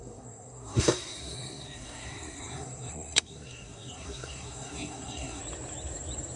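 A baitcasting rod whipped through a cast about a second in, a sharp swish, followed by the reel's spool whirring as the line pays out, then a sharp click about two seconds later. Wind rumbles on the microphone throughout, and faint regular chirps come in during the second half.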